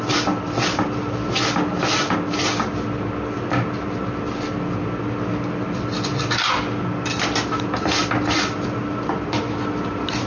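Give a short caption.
Steel wool scrubber rubbed briskly back and forth over a stinging catfish's skin on a plastic cutting board, cleaning the scaleless skin.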